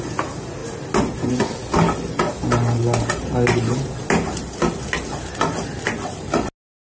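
Chopped garlic sizzling in oil in a nonstick frying pan, while a plastic spatula scrapes and taps against the pan as it is stirred. The sound cuts off suddenly near the end.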